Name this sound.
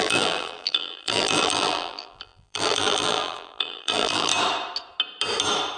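hammer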